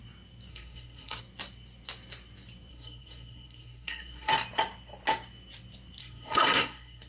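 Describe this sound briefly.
Striped skunks eating dry cat food from a stainless steel bowl: irregular clinks and taps of kibble and snouts against the metal bowl, with crunching as they chew.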